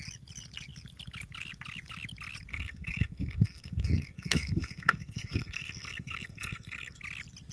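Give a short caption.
Birds chirping repeatedly in short calls.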